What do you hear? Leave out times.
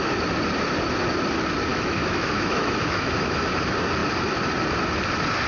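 Motorcycle cruising at a steady speed: the engine's drone, steady and unchanging, under wind and road noise.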